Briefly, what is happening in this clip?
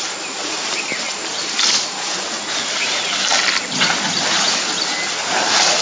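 Outdoor natural ambience: a steady high hiss with bird chirps here and there and occasional short rustles or knocks.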